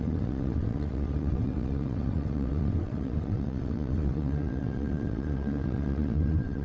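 Steady low road and engine rumble of a moving car, heard inside the cabin. A faint thin steady tone joins about halfway through.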